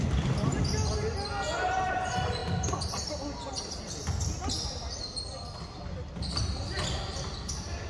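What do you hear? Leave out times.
Basketball dribbled and bouncing on a hardwood gym floor during play, with players and spectators calling out, echoing in the gymnasium.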